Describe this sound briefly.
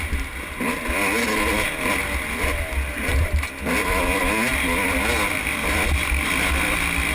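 Dirt bike engine heard from on board, its pitch repeatedly rising and falling as the rider works the throttle, with heavy wind rumble on the microphone.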